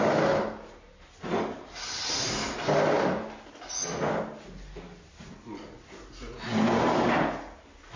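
A wooden dining table and its chairs being dragged and scraped across a hard floor in a series of short, separate drags as the table is shifted into a new position.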